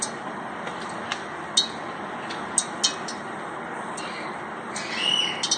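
Spring roll pastry strips being handled and laid on a plate: a few light clicks and taps over a steady background noise, with a brief high gliding tone a little over four and a half seconds in.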